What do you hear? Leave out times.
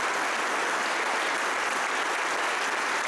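Audience in a hall applauding steadily and continuously.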